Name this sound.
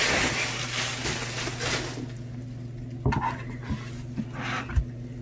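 bubble wrap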